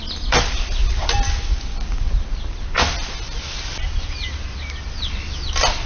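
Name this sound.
branch cutting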